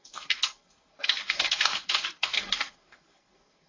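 Typing on a computer keyboard: three quick runs of keystrokes over about three seconds as a word is typed, then the typing stops.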